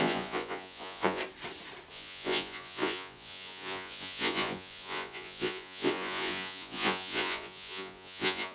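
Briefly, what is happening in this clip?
Straw broom sweeping sawdust and small wood offcut strips across a wooden floor into a metal dustpan.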